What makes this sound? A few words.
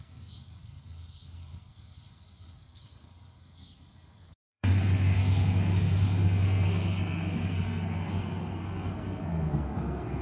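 outdoor ambience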